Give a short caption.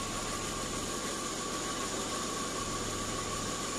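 Large vertical band sawmill running steadily, its blade sawing lengthwise through an old acacia log on the carriage, with a steady high hum over the cutting noise.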